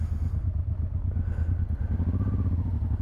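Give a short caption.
Honda Transalp 600's V-twin engine running steadily at low revs, its firing pulses heavy in the low end.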